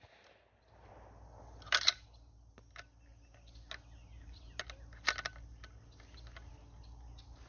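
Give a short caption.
Winchester-Lee M1895 Navy straight-pull rifle (6mm Lee Navy) being fired.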